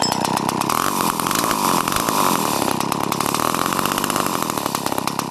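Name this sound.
chainsaw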